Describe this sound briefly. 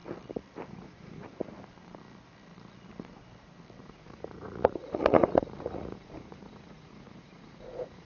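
Seal point ragdoll kitten purring, in short repeated pulses.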